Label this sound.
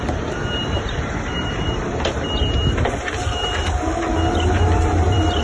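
forklift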